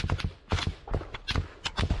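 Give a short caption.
Close, rapid gunfire.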